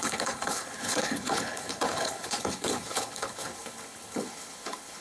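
Irregular light clicks and scratches as a Sphynx cat's paws and claws move over a carpet-covered cat scratcher. The clicks thin out over the last second or so.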